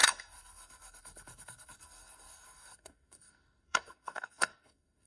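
Ink blending tool scrubbing ink through a stencil onto paper: a sharp scrape at the start, then quick light rubbing strokes for about three seconds, and a few sharp taps near the end.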